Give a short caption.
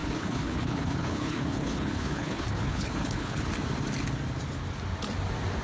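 Steady low outdoor rumble.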